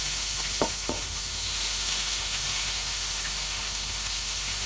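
Hot oil sizzling steadily in a large pot as sliced tomatoes are dropped by hand onto fried, browned onions, with two light clinks about a second in.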